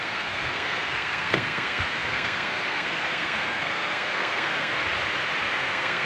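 Steady hiss of rain, with two faint taps about one and a half and two seconds in.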